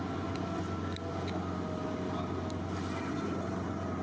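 Steady low rumbling hum with a few steady tones through it, with a couple of light metal clicks about a second in, likely from a long metal ladle against the cooking pots.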